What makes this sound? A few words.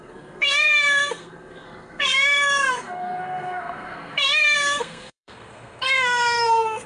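cat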